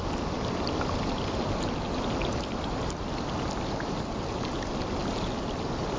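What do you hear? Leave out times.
Waterfall rushing steadily.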